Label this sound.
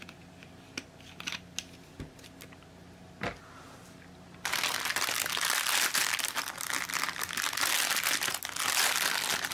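plastic bag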